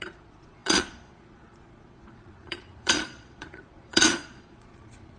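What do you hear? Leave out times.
A cat's paw tapping and lifting the lid of a black teapot so that it drops back onto the pot.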